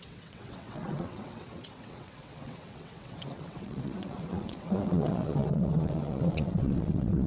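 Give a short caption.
Thunder following a lightning strike: a low rumble that swells briefly.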